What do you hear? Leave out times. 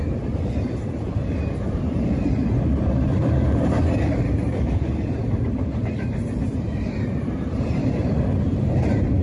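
Intermodal freight train of double-stack container well cars rolling past.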